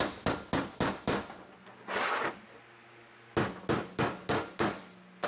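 Hammer striking a pin punch to knock the pin out of a 4L60E 1-2 accumulator housing, in two quick runs of sharp metal taps about four a second, five then six, with a brief scrape between them.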